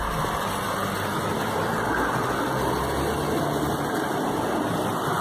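Toy train running on three-rail O-gauge track: the Marx 400 locomotive's electric motor whirring steadily, with its cars rolling over the rails.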